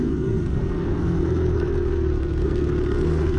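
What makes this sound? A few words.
motorcycle engine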